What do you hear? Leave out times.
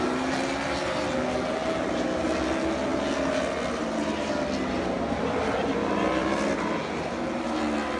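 Several MotoGP racing motorcycles passing through a run of corners, their engine notes overlapping and rising and falling in pitch with the throttle and gear changes.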